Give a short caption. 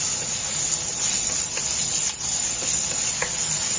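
Chopped bacon and sliced onion sizzling steadily in hot oil in a wok, stirred with a wooden spatula that gives a few soft knocks against the pan.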